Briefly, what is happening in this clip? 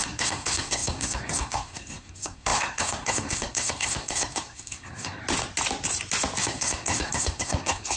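A deck of tarot cards being shuffled by hand: rapid runs of quick card-on-card clicks, broken by a few short pauses.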